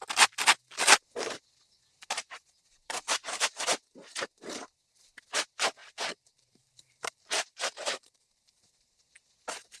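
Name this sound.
shovel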